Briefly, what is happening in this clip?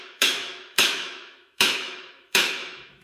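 Claw hammer knocking the front wheel fork out of a BabyJogger City Elite stroller frame: five sharp blows, each ringing briefly.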